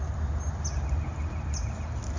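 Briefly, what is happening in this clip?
Marsh ambience.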